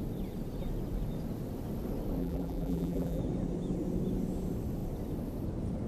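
Steady low outdoor background rumble, with a few faint short bird chirps.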